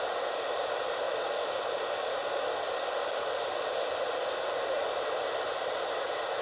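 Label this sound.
static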